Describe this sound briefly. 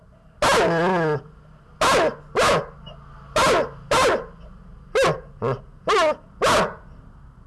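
Golden retriever puppy barking repeatedly at close range.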